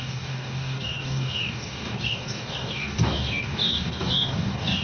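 Small birds chirping in the background, short high calls scattered throughout. There is a faint low hum for the first second and a half and a single light knock about three seconds in.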